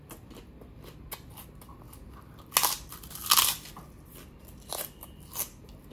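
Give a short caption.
Close-miked eating: a person bites and chews crisp fried papad.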